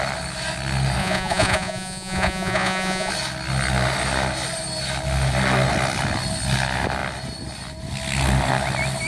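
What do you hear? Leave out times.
Compass 7HV electric RC helicopter flying 3D aerobatics.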